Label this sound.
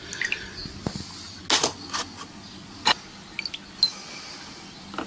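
biscuits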